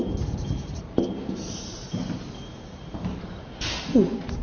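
Marker pen writing on a whiteboard: a few taps and a squeaky, hissing stroke as a word is written. Near the end there is a short burst of breath noise and a brief voiced sound.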